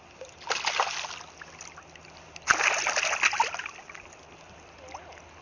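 A hooked bass thrashing and jumping at the surface, making two splashes, one about half a second in and a longer one about two and a half seconds in.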